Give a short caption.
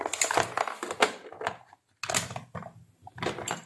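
Irregular knocks, rattles and rustles from a clear plastic compartment box of assorted heat-shrink tubing being handled and searched through on a workbench.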